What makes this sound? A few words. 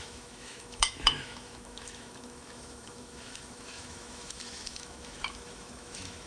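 drinkware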